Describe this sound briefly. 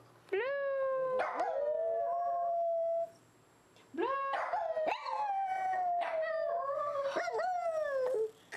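Shih-tzu howling: a series of drawn-out howls that slide down in pitch.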